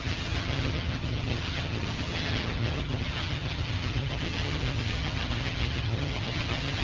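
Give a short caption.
Wind buffeting the microphone over a steady low rumble and the rush of sea water around a moving boat.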